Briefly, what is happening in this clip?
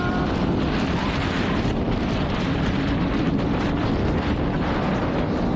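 Sport motorcycle at high speed on a highway: heavy wind rushing over the camera microphone, with the bike's engine note underneath.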